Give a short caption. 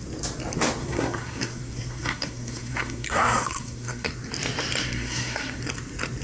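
A person chewing and biting a McDonald's Filet-O-Fish sandwich close to the microphone: soft wet mouth sounds and scattered small clicks, over a steady low hum.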